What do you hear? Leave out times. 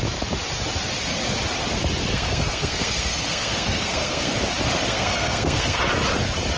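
Storm wind and heavy rain.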